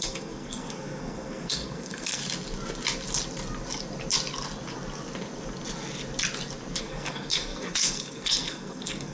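Close-miked mouth sounds of eating an air-fried chicken wing: biting and chewing with irregular wet smacks and clicks, the loudest few near the end.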